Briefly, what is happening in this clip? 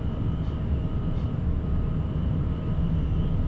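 Forchbahn electric train running on the line, heard from the driver's cab.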